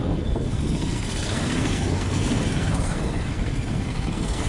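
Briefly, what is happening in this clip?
Steady rumble of a vehicle travelling along a road, filmed from on board, with the noise of passing traffic.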